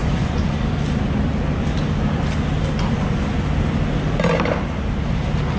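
Work sounds from butchering a whole yellowfin tuna on a wooden cutting table: faint clicks over a steady low hum, and one short, loud clatter about four seconds in.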